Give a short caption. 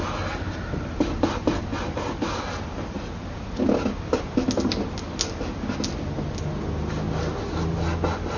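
Fingertips rubbing and pressing vinyl tint film onto a Dodge Challenger's plastic taillight lens, stretching it into shape. The sound is a faint scratchy rubbing with scattered small clicks and crackles.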